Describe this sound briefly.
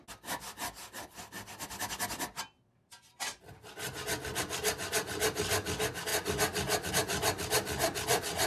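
Handsaw cutting a peroba rosa hardwood board, ripping a strip along its edge in runs of quick back-and-forth strokes.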